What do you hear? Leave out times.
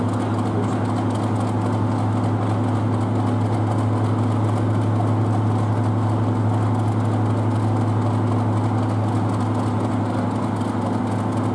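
Class 31 diesel-electric locomotive's English Electric V12 diesel engine idling steadily with a deep, even hum, just after a cold start while it is still cold and pouring out thick exhaust smoke (clag).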